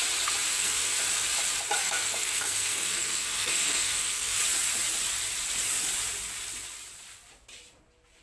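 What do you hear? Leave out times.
Sliced food frying in oil in an aluminium wok, sizzling steadily, with a spatula scraping and knocking against the pan.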